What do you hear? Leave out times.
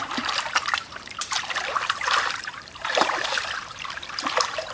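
Shallow stream water splashing and trickling in irregular surges as a rack of raw pork ribs is swished and rinsed by hand in it.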